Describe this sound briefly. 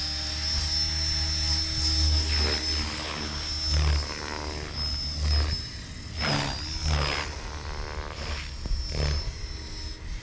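Electric 500-size RC helicopter (Beam Archon SE with a 6S brushless motor) flying.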